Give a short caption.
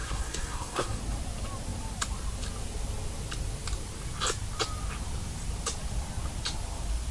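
A person eating fried eel: chewing and mouth smacks, with sharp clicks scattered irregularly throughout, over a low steady rumble.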